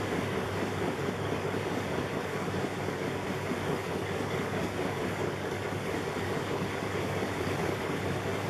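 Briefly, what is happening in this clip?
Philips SlimStar HN3156 washing machine running with its back panel off: the belt-driven drum and its pulley turning, a loud, steady mechanical running noise that does not change.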